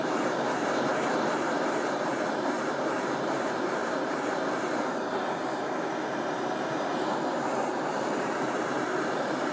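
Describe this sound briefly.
Handheld gas torch flame playing on a copper pipe fitting, heating it so the solder flows into the joint. A loud, steady hiss that comes on suddenly and holds even.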